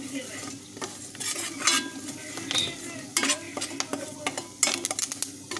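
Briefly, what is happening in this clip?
A metal spoon stirring a thick spice masala in sesame oil in a steel pot, with scattered clinks and scrapes of the spoon against the pot and the paste sizzling on the heat.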